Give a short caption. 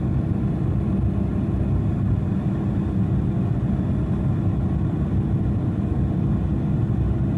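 Pilatus PC-6 Porter's engine and propeller heard inside the cabin, a loud, steady drone in the climb just after take-off.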